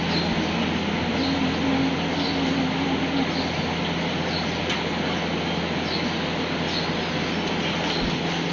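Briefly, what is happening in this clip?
A group of dogs giving scattered short barks and yips over a steady low hum.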